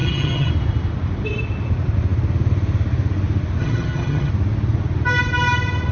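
City street traffic: a steady low rumble of motorbikes and cars going by, with vehicle horns honking. One horn sounds right at the start, a short high beep comes just under one and a half seconds in, and a louder honk of about half a second comes past four and a half seconds in.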